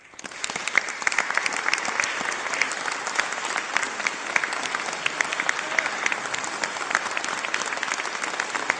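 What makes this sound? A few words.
audience applause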